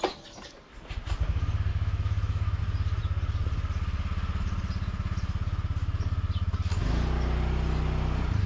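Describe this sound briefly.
A few handling clicks and knocks.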